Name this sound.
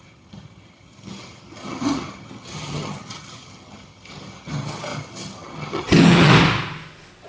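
body hitting mat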